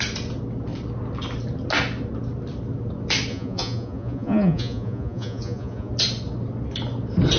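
Close-up eating of a Cajun seafood boil: scattered sharp cracks and wet squishes as crab shells are broken and the meat is chewed, the loudest crack near the end, over a steady low hum.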